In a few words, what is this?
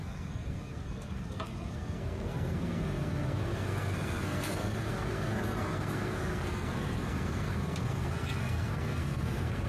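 traffic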